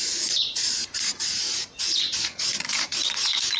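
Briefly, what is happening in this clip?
Aerosol spray paint cans hissing in repeated bursts as paint is sprayed.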